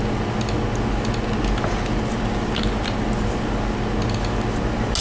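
Sparse computer keyboard and mouse clicks over a low steady hum, with a louder quick run of key clicks about five seconds in.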